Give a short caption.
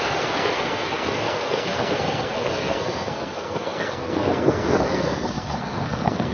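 Small surf breaking and washing up the beach, with wind rushing over the microphone.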